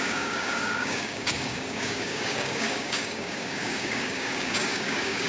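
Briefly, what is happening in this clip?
Toilet tissue and kitchen towel converting machine running: a steady mechanical din from its rollers and drives.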